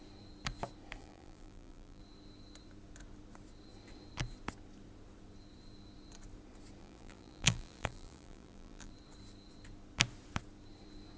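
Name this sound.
diamond painting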